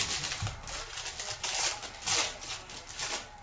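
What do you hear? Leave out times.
Trading cards and their packaging being handled: a string of short rustling, sliding sounds as cards are pulled and flipped.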